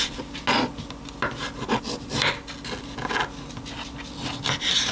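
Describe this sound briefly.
Kitchen knife cutting cherry tomatoes into quarters on a wooden cutting board: irregular knocks of the blade meeting the board.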